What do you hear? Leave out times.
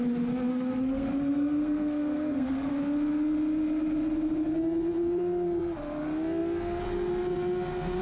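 Kawasaki ZX-6R's inline-four engine held at high revs in sixth gear.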